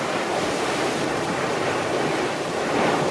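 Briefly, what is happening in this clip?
Piton de la Fournaise's lava fountain erupting.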